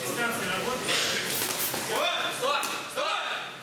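Coaches and spectators shouting during an amateur boxing bout, with a few sharp thuds of gloved punches landing around the middle.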